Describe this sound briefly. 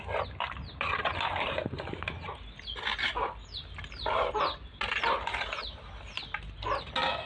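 Chickens clucking.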